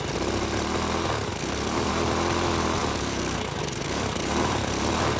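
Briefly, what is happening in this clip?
Power drill spinning a go-kart's small engine over by its starter cup: the drill whirs and the engine turns over steadily without catching.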